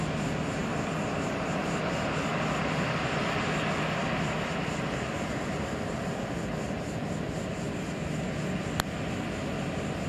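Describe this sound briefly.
Four-engine Airbus A340-600 jet engines running at low taxi power: a steady jet rumble and whine with a low hum.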